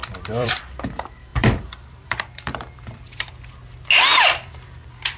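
Small clicks and rattles as an auger bit is tightened into the chuck of a Milwaukee M18 FUEL Hole Hawg right-angle drill, with one sharp knock about a second in. Near the end the drill's motor spins up for about half a second, its whine rising and falling.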